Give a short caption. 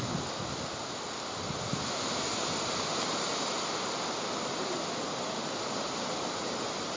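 Wind on the microphone: a steady rushing noise.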